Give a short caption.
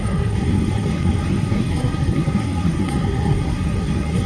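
Boeing 737-800 cabin noise while taxiing: a steady low rumble from the CFM56 engines at idle and the air system, with a faint steady whine on top.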